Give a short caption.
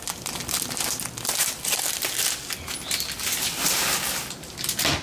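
Plastic food packaging crinkling and crumpling as it is handled, in irregular bursts throughout.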